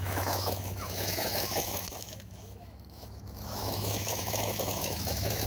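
Electric RC monster truck driving over landscape gravel, its motor running and its tyres crunching and scraping over the stones. It goes quieter for a second or so around the middle, then louder again.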